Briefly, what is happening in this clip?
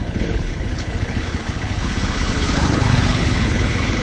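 Honda CRF motorcycle engine riding along.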